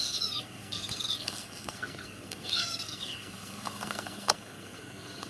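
Kitten squeaking three times with short, high-pitched cries that rise and fall in pitch, while play-wrestling with an adult cat. A sharp click comes near the end.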